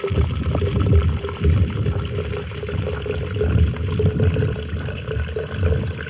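Water trickling steadily from a squeeze-filter pouch into a plastic bottle. The pitch of the filling bottle rises slowly as it fills.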